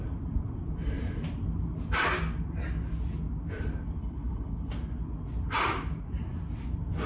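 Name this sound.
breathing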